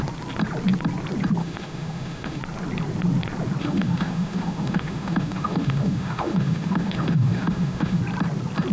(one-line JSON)
{"title": "Pušyno g., Utena, Lithuania - Heartbeat of Nature", "date": "2018-12-15 14:02:00", "description": "Heartbeat of Nature", "latitude": "55.52", "longitude": "25.63", "altitude": "127", "timezone": "Europe/Vilnius"}